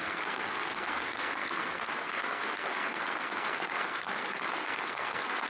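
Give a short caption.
A crowd applauding steadily, dense clapping without a break.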